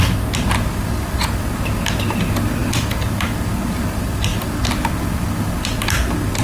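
Computer keyboard keys clicking one at a time at an uneven pace as a word is slowly typed, with a steady low hum underneath.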